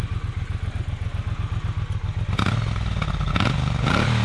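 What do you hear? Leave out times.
2018 Triumph Bonneville T120's 1200 cc parallel-twin engine idling steadily on its stock exhaust, just after being started.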